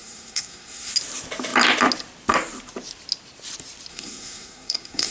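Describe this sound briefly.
Scattered clicks and light taps of an Online calligraphy fountain pen being handled and put together by hand.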